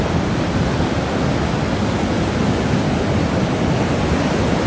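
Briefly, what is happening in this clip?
Small ocean waves breaking and washing up a sandy beach.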